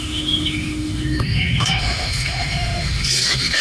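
A few sharp clicks and knocks of a steel spatula against a metal wok as a rolled aloo paratha is laid in the pan to cook. The loudest knock comes near the end, over a faint steady background hum.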